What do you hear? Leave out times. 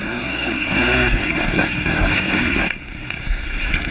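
KTM 450 SX-F single-cylinder four-stroke motocross engine under way, revving up and dropping back again and again as the rider works the throttle and gears. Steady wind rush over the camera sits under the engine.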